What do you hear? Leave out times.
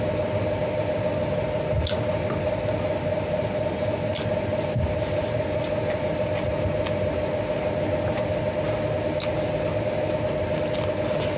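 Someone eating by hand from a steel plate: chewing and lip smacks with scattered sharp clicks, over a steady background hum.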